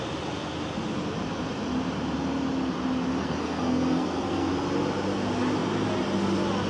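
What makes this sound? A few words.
bus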